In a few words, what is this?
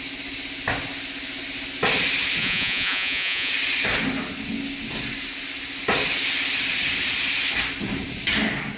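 spray gun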